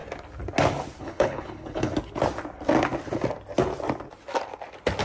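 Old front-loading washing machine knocking and clattering irregularly as it runs, a sharp knock every half second to second. The parts that hold its drum have come loose.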